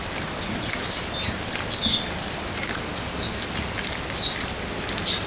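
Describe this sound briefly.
Hands kneading raw minced beef with ground spices and onion paste on a glass plate.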